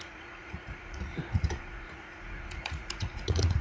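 Computer keyboard being typed on: scattered keystrokes at first, then a quicker run of clicks near the end.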